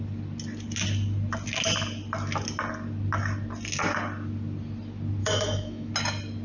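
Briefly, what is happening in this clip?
A metal spoon chopping boiled egg and crushed eggshell on a ceramic plate: repeated irregular clicks and taps of metal against china, over a low steady hum.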